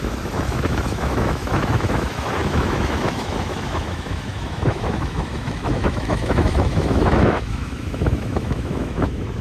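Wind rumbling and buffeting on the microphone of a moving motorcycle, over engine and road noise, with a louder gust about seven seconds in.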